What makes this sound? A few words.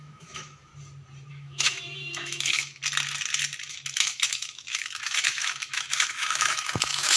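rustling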